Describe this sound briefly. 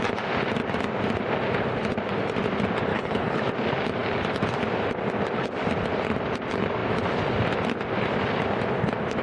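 New Year's Eve fireworks: a continuous dense barrage of bangs and crackles from many rockets and firecrackers going off at once.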